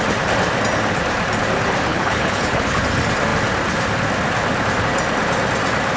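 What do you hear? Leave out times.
Heavy modular transporter's diesel power unit running steadily, with faint voices in the background.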